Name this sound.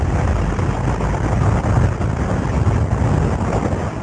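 wind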